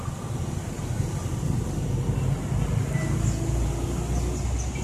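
Steady low outdoor rumble, mostly deep noise without a clear engine tone, growing a little louder about a second in.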